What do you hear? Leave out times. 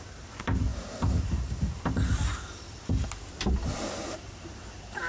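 Frightened black kitten hissing and spitting defensively at a person close by, a string of sudden sharp spits, some trailing into a hiss.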